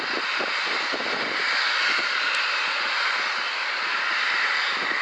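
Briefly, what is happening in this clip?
Boeing 777-300ER's twin GE90 turbofan engines at take-off thrust as the airliner lifts off and climbs away: a continuous jet roar that swells and eases slowly.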